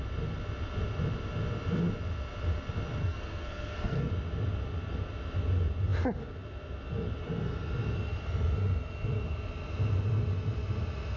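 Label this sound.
diesel heater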